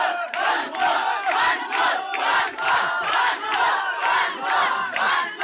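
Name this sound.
crowd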